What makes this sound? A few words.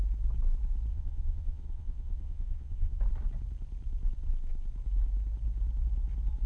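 car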